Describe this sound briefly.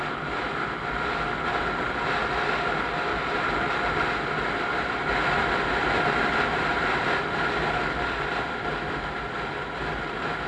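Motorcycle riding at a steady cruising speed, its engine running with a steady whine over wind and road noise.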